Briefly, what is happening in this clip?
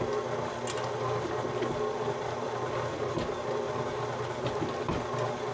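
KitchenAid Classic stand mixer motor running steadily with its flat beater paddle churning a heavy load of cooked chicken in the steel bowl, with a few sharp knocks as the chunks are thrown about. The bowl is judged to be overfilled.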